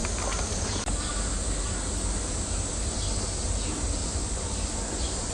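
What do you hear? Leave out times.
Steady outdoor background noise, with a few faint clicks and taps scattered through it.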